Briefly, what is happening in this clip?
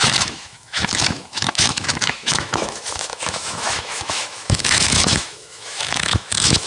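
Pages of a softcover textbook being flipped and riffled fast: quick papery flutters and snaps in irregular bursts, with short gaps between.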